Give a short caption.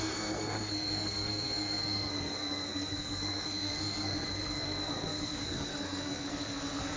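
Tricopter's brushless motors spinning 9x5 tri-blade propellers in flight, a steady whine.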